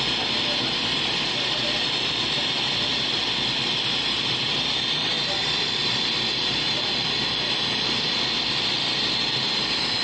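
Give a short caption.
Steady rushing hiss of air inside a hyperbaric oxygen chamber, unchanging throughout.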